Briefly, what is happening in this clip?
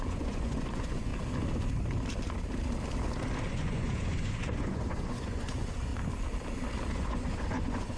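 Wind rushing over the microphone and a mountain bike's tyres and frame rattling over rocks and roots at speed on a rough downhill trail.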